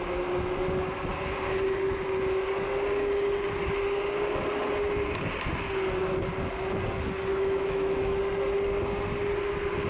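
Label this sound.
electric scooter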